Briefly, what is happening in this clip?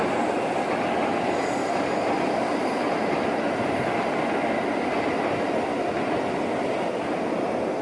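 Tokaido Shinkansen N700-series train passing on the track: a steady, even rumble and rush of wheels on rail that holds at the same loudness throughout.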